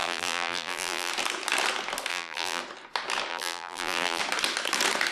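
Metallized anti-static shielding bag crinkling and crackling as a graphics card is pulled and slid out of it, with brief lulls between handfuls.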